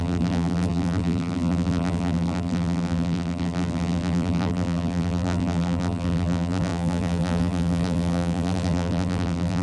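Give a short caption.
A train running steadily along the track, heard from the driver's cab as a continuous low rumble of wheels on rail.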